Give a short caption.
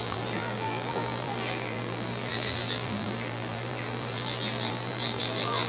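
Forest insects calling.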